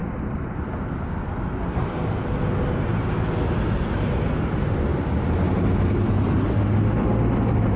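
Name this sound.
van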